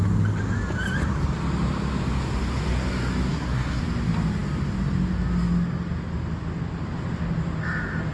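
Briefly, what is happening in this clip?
Steady low rumble of distant city traffic.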